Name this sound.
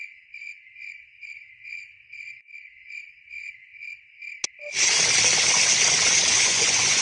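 cricket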